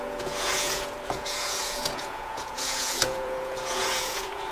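Hands rubbing a plastic sheet over a freshly glued paper decal on a wooden box, pressing it down: a soft rustling scrape that comes and goes in several strokes, with a few small clicks and faint steady tones underneath.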